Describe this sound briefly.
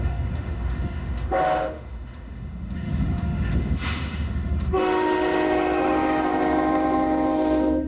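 BNSF GE ES44 freight locomotives sounding a multi-chime air horn.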